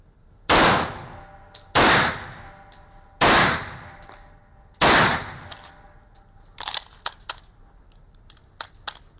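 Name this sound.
pistol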